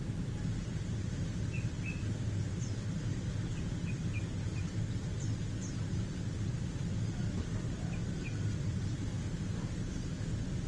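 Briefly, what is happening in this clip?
Steady low rumble with a few short, high bird chirps scattered through it.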